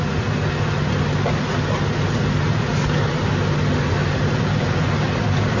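Kitchen range hood exhaust fan running with a steady low hum.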